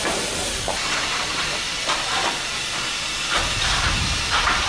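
Steam locomotive standing with steam hissing steadily, broken by a few short, sharper hisses, and a low rumble coming in at about three and a half seconds.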